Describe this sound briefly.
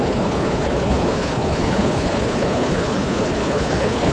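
Steady rush of a fast-flowing river, an even, unbroken noise of water that is deepest in the low range and never lets up.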